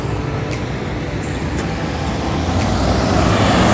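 Road traffic rumble, with a motor vehicle approaching and passing close by: its engine and tyre noise grow steadily louder over the last second and a half.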